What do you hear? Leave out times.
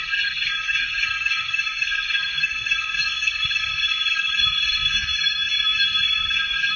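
Electric warning bell of a railway level crossing ringing continuously and steadily, the signal that a train is approaching. A low rumble comes and goes beneath it.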